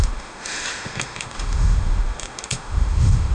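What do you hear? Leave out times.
Fingernails picking and tapping at the plastic shrink wrap on a metal collector's tin: scattered sharp clicks at uneven intervals over dull handling bumps.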